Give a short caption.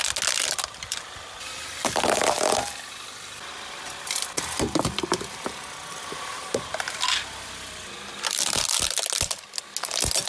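Car tyre rolling over and crushing objects on asphalt, including a plastic watercolour paint box, plastic milk bottles and a bag of crunchy filled cereal pillows.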